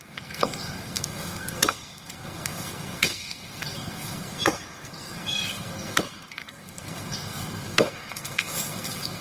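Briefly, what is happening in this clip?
Axe chopping into the trunk of a standing tree.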